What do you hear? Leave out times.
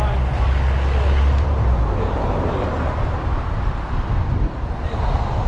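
Wind buffeting the microphone of a camera on a moving bicycle, a steady low rumble throughout.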